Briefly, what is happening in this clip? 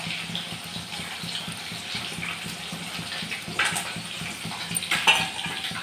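Catla fish pieces frying in hot mustard oil: a steady sizzle with scattered sharp pops and clicks.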